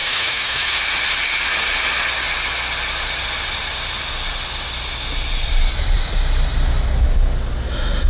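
Compressed air hissing from a Porter-Cable air compressor's pressure regulator as its knob is backed way down, bleeding off the regulated pressure. The steady hiss weakens and dies away near the end.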